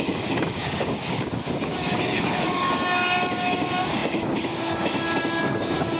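Express train's LHB passenger coaches rushing past close by at high speed: a loud, continuous rush of wheels on rail. From about one and a half seconds in, several steady high-pitched tones at different pitches ring out over it.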